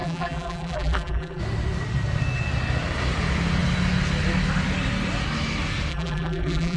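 A motor vehicle running past, a low rumble that grows to its loudest about halfway through and then fades.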